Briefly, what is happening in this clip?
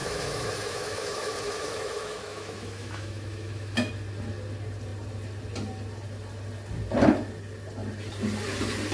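Minced meat sizzling as it fries in an aluminium pressure cooker, with scattered clicks and knocks.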